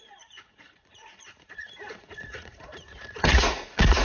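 Two shotgun shots, the first about three and a half seconds in and the second right at the end, each a loud crack with a short ringing tail. Before them, faint scattered animal calls.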